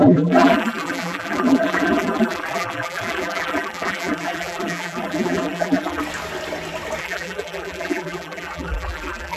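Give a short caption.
A 2003 Crane Rexmont gravity tank toilet flushing.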